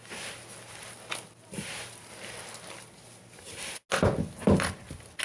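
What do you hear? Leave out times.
A gloved hand mixing flour and chopped fenugreek leaves into dough in a plastic bowl. It starts as a soft, steady rustling.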